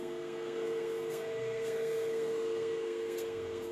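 Steady hum from an electrical appliance, several held tones at once, swelling slightly in loudness toward the middle.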